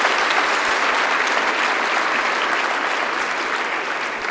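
Large audience applauding, a dense steady clapping that slowly dies away near the end.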